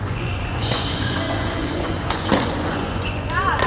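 A celluloid-type table tennis ball bouncing a few times with sharp clicks, a cluster of them a little past the middle, followed near the end by short squeaks of shoes on the court floor, in a large hall.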